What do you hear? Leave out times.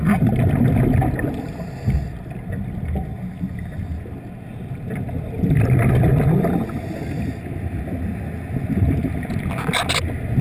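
Underwater recording of a diver's breathing.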